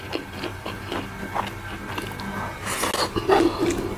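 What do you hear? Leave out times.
Close-up chewing of crispy fried pork and rice: many small wet mouth clicks and smacks.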